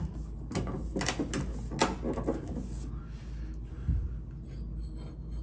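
Shower valve faceplate being handled and fitted back over the mixing valve: a run of sharp clicks and taps in the first three seconds, then a few faint ticks.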